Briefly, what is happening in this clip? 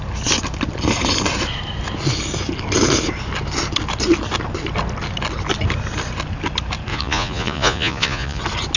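People eating spicy braised seafood with noodles: close-up chewing, smacking and slurping, with frequent small clicks of chopsticks, with a steady low rumble underneath.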